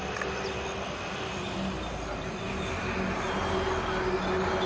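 Steady outdoor rushing noise with a faint low hum under it, growing a little louder in the second half.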